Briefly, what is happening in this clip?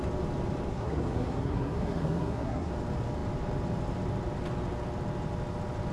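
Steady machinery hum with several sustained tones over a low rumble.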